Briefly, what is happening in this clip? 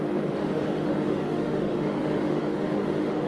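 Steady drone and road noise inside a car cruising at an even speed on an expressway: a constant low engine hum over the rush of tyres.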